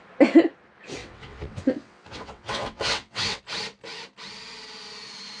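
Ryobi cordless drill driving a hole saw into a wooden butcher-block countertop. A knock, then a string of short trigger-pulsed bursts, then from about four and a half seconds in the drill runs steadily with a high whine as the saw cuts.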